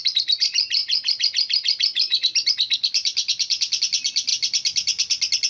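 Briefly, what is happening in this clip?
Fischer's lovebird giving its long 'ngekek' chatter.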